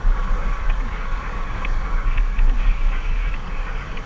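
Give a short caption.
Wind buffeting the microphone of an action camera on a moving bicycle, a heavy uneven low rumble, over a faint steady whine and light ticks and rattles from the bike and its tyres rolling over sand.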